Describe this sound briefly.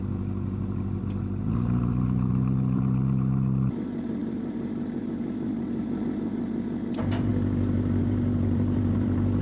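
Lamborghini Urus S twin-turbo 4.0-litre V8 heard at the exhaust. It runs at several steady engine speeds that step up and down in separate segments.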